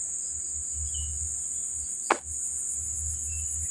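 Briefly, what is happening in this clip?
Steady high-pitched chorus of insects, crickets or the like.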